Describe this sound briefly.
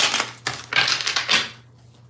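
A deck of tarot cards being shuffled by hand: a few separate snaps and slaps.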